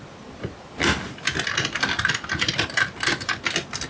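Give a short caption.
Small screws being driven back in with a precision screwdriver to secure the battery in a Dell Precision 3561 laptop.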